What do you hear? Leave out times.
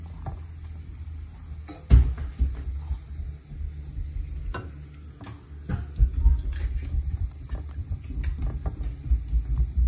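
Basting a roasting lamb loin: a spoon scraping and knocking irregularly against the hot pan while the juices and glaze sizzle.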